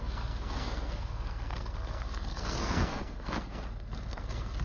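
Vehicle engine running with a steady low hum, under rustling and wind on the microphone. A louder rush of noise comes about three seconds in.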